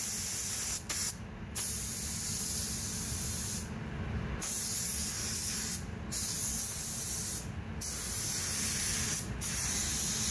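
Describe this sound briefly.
Gravity-feed spray gun hissing as it sprays white ground-coat paint onto a car panel, the white base under a pearl tri-coat. The steady air hiss stops briefly several times as the trigger is let off between passes, over a steady low rumble.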